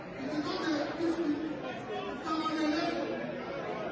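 Speech: a man talking into a microphone in a large hall, with chatter from the audience.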